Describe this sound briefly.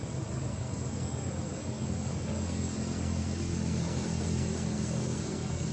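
A motor engine droning low and steady, growing gradually louder.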